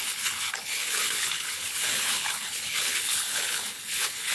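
Raw chicken pieces being squeezed and turned by hand in a wet peri peri marinade in a glass bowl: irregular squelching and slapping, with one sharp tap less than a second in.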